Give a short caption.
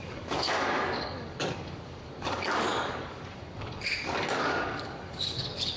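Squash rally.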